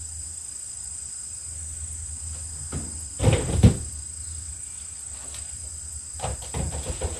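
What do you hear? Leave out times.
Insects trilling in a steady high-pitched chorus, with a few knocks and clunks over it.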